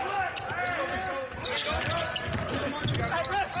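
A basketball being dribbled on a hardwood court during live play, with voices calling out in the arena.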